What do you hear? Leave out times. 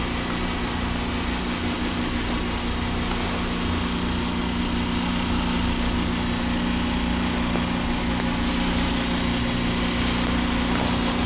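Steady low mechanical hum that holds one pitch throughout, with faint rustling and a few brief clicks.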